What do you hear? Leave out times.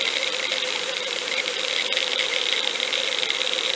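Steady underwater rushing noise with a constant hum, picked up by a lure-mounted action camera as it is pulled through the water on a fishing line.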